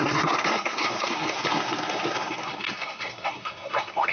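Food processor crushing ice cubes: a loud rattling, crunching clatter of ice against the blade and plastic bowl that fades over about three seconds, followed by a few scattered clicks.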